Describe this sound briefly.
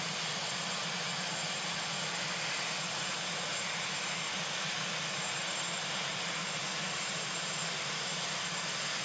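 Marine One, a Sikorsky VH-3D Sea King helicopter, running on the ground with its turbine engines going: a constant rushing noise with a thin high tone held steady over it.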